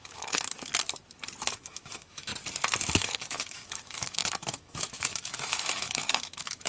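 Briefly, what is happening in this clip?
Aluminium foil being crumpled and crinkled by hand, an irregular crackling that comes and goes in flurries, with brief quieter stretches.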